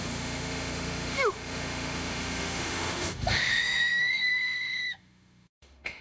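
Loud, steady hiss of a water sprinkler's spray with a low hum underneath, crossed by a short high-pitched cry falling in pitch at the start and another brief one about a second in. About three seconds in, the hiss gives way to a steady high whistle-like tone that lasts about a second and a half, then the sound cuts off.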